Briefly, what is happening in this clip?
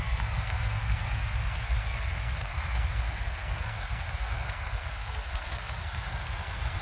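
Steady rain falling on leaves and soil, an even hiss with a few faint drop ticks, over a low rumble on the microphone.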